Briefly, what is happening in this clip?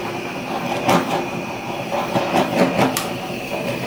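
Handheld butane torch running with a steady hiss and a rapid irregular crackle as it is passed over wet acrylic paint to pop air bubbles.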